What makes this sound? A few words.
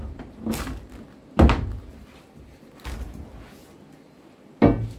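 wood knocking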